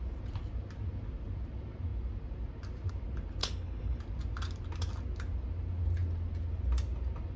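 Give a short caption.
Irregular small clicks and taps as a small battery desk clock is handled and its battery fitted.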